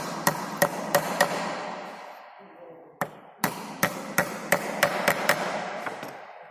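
Hammer driving nails into the edge of a plywood box: two quick runs of sharp blows, about three a second, the first stopping about a second in and the second starting about two and a half seconds in.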